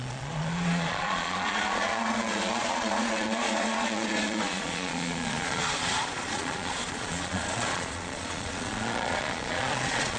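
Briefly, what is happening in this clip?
Suzuki hatchback slalom car's engine revving hard and dropping off again and again as the car accelerates and brakes through tight tyre-stack gates.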